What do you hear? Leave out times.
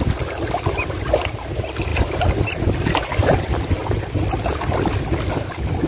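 Wind blowing on the microphone in uneven gusts, with small waves lapping against the shoreline rocks.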